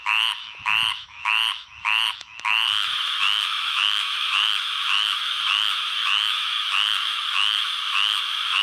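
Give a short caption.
Male tree frogs giving their mating calls in a run of separate recordings.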